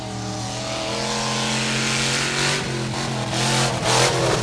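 Off-road race vehicle's engine running at steady high revs, growing louder toward the end.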